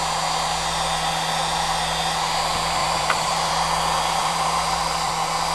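Electric heat gun running steadily, its fan blowing hot air to shrink heat-shrink tubing over wires, with a constant motor hum.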